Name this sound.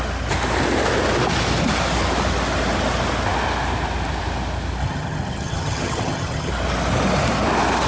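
surf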